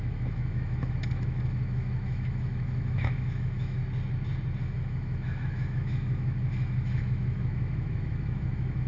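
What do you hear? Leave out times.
A steady low machinery hum with a fast, even pulse on the drilling rig, broken by a few short sharp clicks and knocks.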